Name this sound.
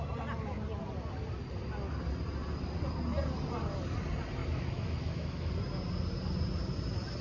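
vehicle engine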